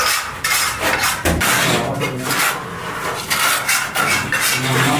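Steel mason's trowel scraping and clinking through cement mortar and against a bucket, in short irregular strokes a few times a second.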